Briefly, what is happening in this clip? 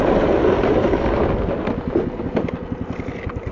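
Small engine of a tracked snow machine running steadily under load while it tows sleds across lake ice.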